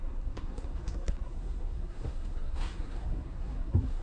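Scattered light clicks and a short rustle over a steady low rumble, ending with one low thump just before the end.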